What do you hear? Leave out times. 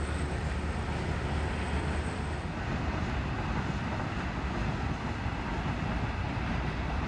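Several diesel locomotives hauling a long freight train.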